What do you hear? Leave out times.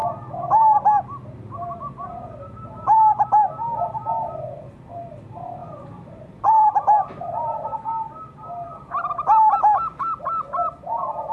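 Zebra dove (perkutut) cooing.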